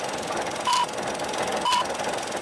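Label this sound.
engine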